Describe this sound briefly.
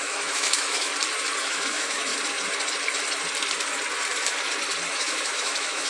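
Vegetables and spice powder frying in butter and oil in a pot, a steady crackling sizzle.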